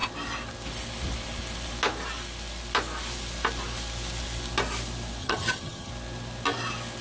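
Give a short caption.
Diced broccoli and carrots and fish fillets sizzling steadily on a Blackstone flat-top griddle. A metal spatula clicks and scrapes against the griddle plate about a dozen times, at irregular intervals, as the vegetables are scooped and turned.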